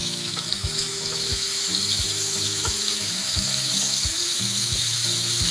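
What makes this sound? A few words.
frying fish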